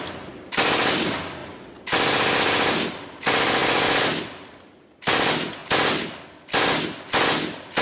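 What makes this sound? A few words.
machine gun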